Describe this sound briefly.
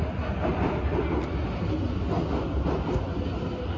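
Kawasaki & CRRC Sifang C151C metro train pulling into the platform and passing close by: a loud, steady rumble of wheels on rail, with the clack of wheels over rail joints.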